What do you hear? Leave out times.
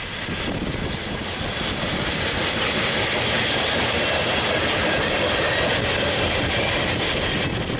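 Loaded coal hopper cars of a CSX freight train rolling past, their wheels making a steady rumble and clatter on the rails.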